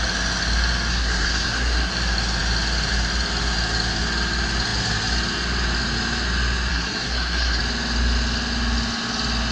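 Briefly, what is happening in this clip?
Genie Z-62/40 articulating boom lift's diesel engine running steadily under load as the boom is lowered and the machine drives away.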